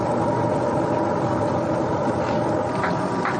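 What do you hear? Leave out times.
Eggs frying in hot oil in a four-cup egg pan, with scattered crackles and pops from the oil, over a steady low kitchen drone.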